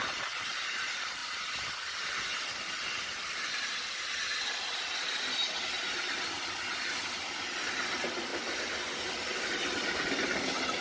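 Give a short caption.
Intermodal freight train passing close by.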